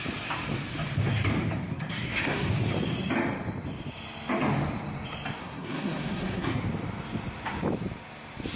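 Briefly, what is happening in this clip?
Motorcycle brake cable wire melting-cut and bumping machine running.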